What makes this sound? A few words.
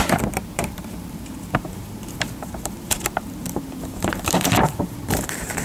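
paper sticker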